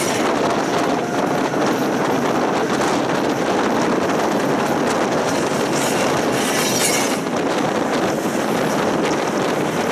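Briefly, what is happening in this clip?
Tram running on its rails, heard from on board: a steady rumble of wheels and running gear, with a few knocks over the track and faint wheel squeals now and then.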